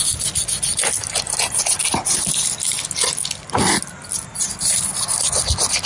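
Long slicing knife cutting the charred skin off a grilled pineapple on a wooden cutting board: irregular crunchy scrapes and crackles as the blade goes through the burnt rind, the sharpest about three and a half seconds in.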